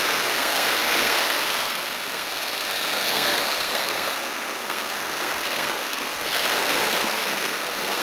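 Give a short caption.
Small sea waves breaking and washing up a sand beach.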